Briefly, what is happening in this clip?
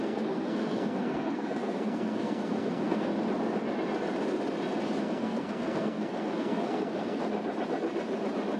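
Freight cars of a BNSF manifest train rolling steadily past, their steel wheels clattering over the rail joints.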